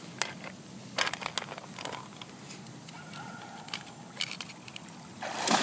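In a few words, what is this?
dog splashing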